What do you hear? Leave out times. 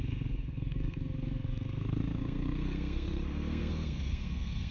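Beta 500 dual-sport motorcycle's single-cylinder four-stroke engine, breathing through an FMF 4.1 muffler, running under way. Its pitch rises and falls again and again with the throttle.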